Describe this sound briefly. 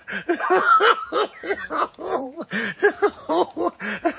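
A man laughing hard in several long fits of rapid, repeated ha-ha pulses, with short pauses for breath between them.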